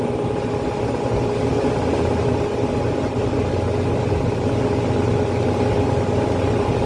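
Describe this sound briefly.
Steady mechanical hum of a running machine or engine, even in pitch throughout.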